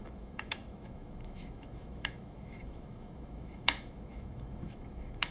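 A handful of short, sharp clicks, spread out and the loudest about four seconds in, from a 3 mm Allen key working a screw and a small metal bracket being handled as the bracket is tightened down.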